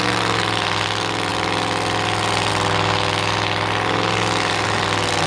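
Cadillac engine of an old International mud-bog pickup idling, its pitch easing down about half a second in and then holding steady.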